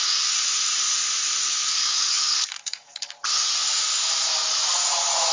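Steady hiss, cut off about two and a half seconds in by a brief patch of crackling clicks, then hissing again.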